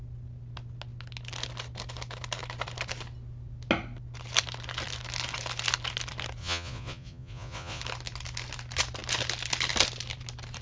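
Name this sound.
plastic wrapper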